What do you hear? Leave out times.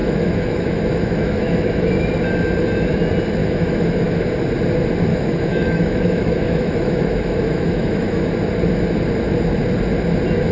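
Vertical wind tunnel for indoor skydiving running at flying speed: a steady rush of air through the flight chamber with a steady low fan hum beneath it.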